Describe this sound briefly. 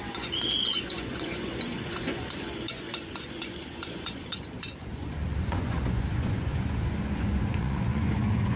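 A metal spoon scrapes and clinks against a metal pot as glass noodles are scooped out, a quick run of sharp clicks.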